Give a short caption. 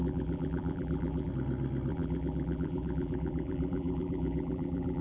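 A 2014 Dodge Challenger R/T's stock-exhaust 5.7-litre HEMI V8 is warm-started.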